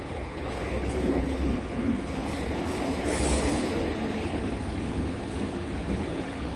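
Athens Metro Line 1 8th-generation electric train pulling into the platform: a steady, heavy low rumble of wheels on rails, with a brief high-pitched squeal about three seconds in.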